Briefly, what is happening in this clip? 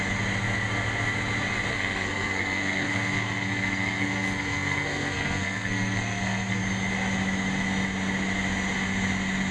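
A crane's engine running steadily under load while it lowers a stainless steel fermentation tank through the roof.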